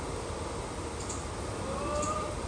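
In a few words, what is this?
computer mouse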